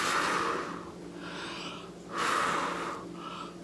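A person blowing on wet acrylic paint to push it into a bloom: two long breathy blows, each about a second, with quieter breaths in between.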